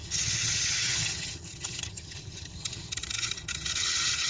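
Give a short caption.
Small beads poured from plastic bags into the compartments of a clear plastic organizer box, rattling as they spill onto the plastic and onto each other.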